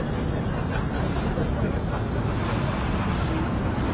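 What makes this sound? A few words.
laughter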